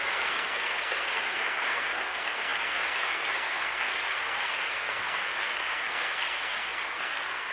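A small audience's applause, a steady round of hand clapping that fades away near the end.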